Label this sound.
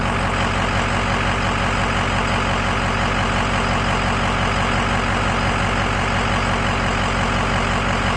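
diesel engine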